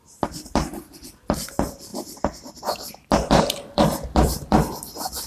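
Chalk writing on a chalkboard: a run of short, sharp taps and scratchy strokes as a word is written out.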